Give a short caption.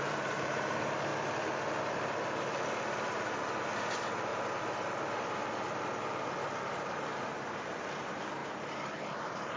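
Renault farm tractor's diesel engine running steadily at a constant speed, with a few faint clicks over it.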